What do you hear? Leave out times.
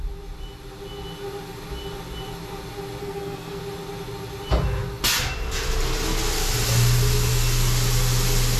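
CNC machining center finish-boring a cylinder bore in an aluminum LS engine block with a single-insert boring head under flood coolant.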